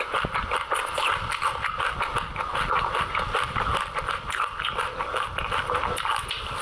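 Close-miked chewing of passion fruit pulp coated in white sesame seeds, the seeds crunching as they are bitten, in a quick, uneven run of crisp clicks.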